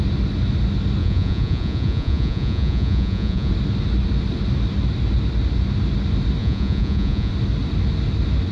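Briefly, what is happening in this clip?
Steady cabin drone of a Boeing 737-800 in flight, its CFM56-7B turbofan engines and airflow heard from a window seat beside the engine.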